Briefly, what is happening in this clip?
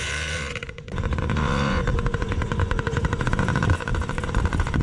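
Yamaha PW50's small two-stroke single-cylinder engine running and revving up and down as the mini dirt bike rides a dirt track. The pitch swings with the throttle, and the sound changes abruptly several times.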